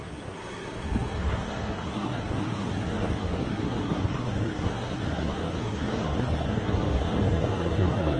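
Ocean surf washing onto a beach, a steady hiss of breaking waves, with wind rumbling on the microphone.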